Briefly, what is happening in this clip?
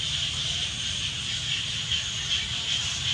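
Steady background sound: a constant high-pitched chirring that pulses faintly, over a low rumble.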